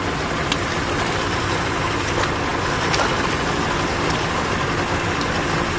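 Steady engine hum running evenly throughout, with a single light click about half a second in.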